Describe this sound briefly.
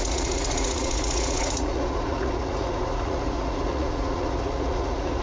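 Disc sander motor running with a steady hum.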